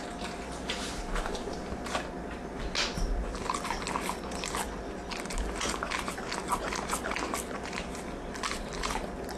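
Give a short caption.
A dog licking food scraps off a wooden cutting board, with wet tongue smacks and many small irregular clicks.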